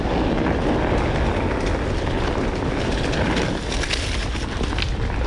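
Steady low rumble of wind buffeting the microphone while riding a Onewheel GT along a dirt trail, with a few light clicks from the ride.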